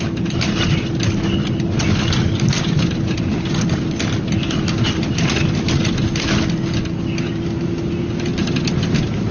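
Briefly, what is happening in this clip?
A truck's engine running and its tyres on the road, heard from inside the cab while driving: a steady drone.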